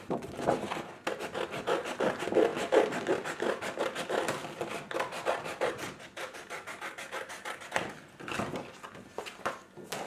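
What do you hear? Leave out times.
Scissors cutting through a sheet of paper.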